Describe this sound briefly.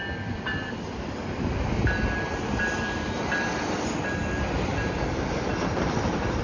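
Passenger train with a diesel locomotive passing close by on the tracks.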